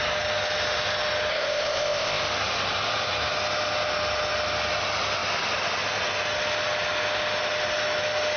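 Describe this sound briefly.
Delta ULV cold fogger's electric blower motor running steadily while it sprays a disinfectant mist: a constant rush of air with a steady whine.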